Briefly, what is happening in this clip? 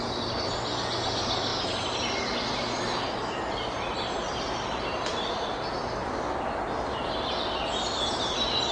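Woodland birdsong: several small songbirds chirping and singing over a steady background hiss and faint low hum.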